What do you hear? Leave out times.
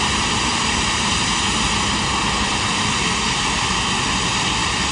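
Rolls-Royce Trent 772B-60 turbofan on an Airbus A330 running steadily in a ground engine run-up, an even jet noise with a high steady whine over it.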